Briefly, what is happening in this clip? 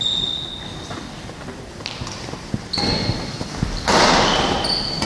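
Badminton doubles rally in a sports hall: rackets striking the shuttlecock with sharp cracks that ring in the hall, mixed with short squeaks of shoes on the court floor.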